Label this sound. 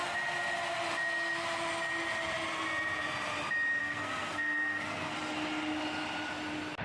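ballast tamper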